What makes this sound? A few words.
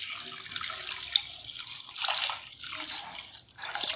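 pouring milk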